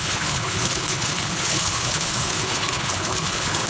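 Beef fried rice sizzling steadily in a stainless-steel wok over a gas flame, an even crackling hiss with no stirring strokes.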